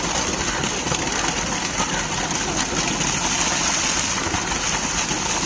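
Steady gush of water pouring from a farm pump's outlet pipe into a concrete tank.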